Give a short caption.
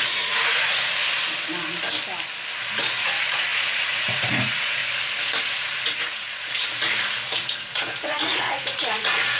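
Oil sizzling in a metal wok as field crabs are stir-fried, with a metal spatula scraping and knocking against the wok again and again.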